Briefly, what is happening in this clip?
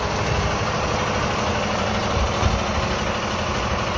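Fire truck's diesel engine note falling as it slows to a stop.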